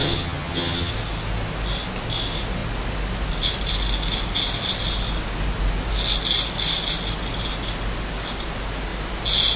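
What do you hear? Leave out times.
Straight razor blade scraping through lathered beard stubble in a series of short strokes, a faint scratchy rasp with each pass.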